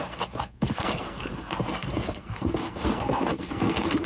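Cardboard shipper box being handled and pried open by hand: scattered light taps, scrapes and rustles of cardboard.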